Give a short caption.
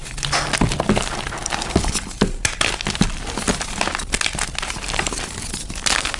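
Dip-dyed MagKing gym chalk blocks crushed and crumbled by hand.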